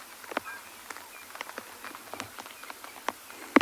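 Light rain: scattered drops ticking irregularly on a nearby surface, one sharper tick a little before the end.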